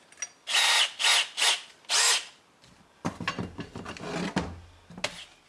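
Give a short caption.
Cordless drill working on the cast-iron parts of a wood vise: a few short bursts.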